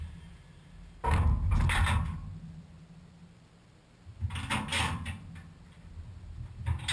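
Clunks and rattles inside a dishwasher as it starts its cycle: three loud bursts about 1.1, 4.5 and 6.5 seconds in, over a low hum.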